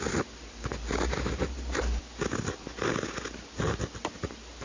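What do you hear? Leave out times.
Fine-tipped pen scratching on paper while Japanese characters are handwritten: many short, quick strokes and a few longer ones, with brief pauses between characters. Quiet.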